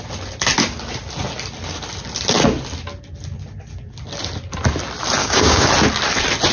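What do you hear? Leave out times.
Clear plastic wrapping being torn and pulled off a cardboard collectible box, crinkling. A few sharp crackles.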